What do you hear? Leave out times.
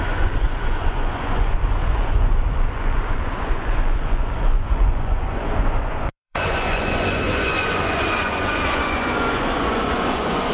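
Jet airliner engines beside the runway.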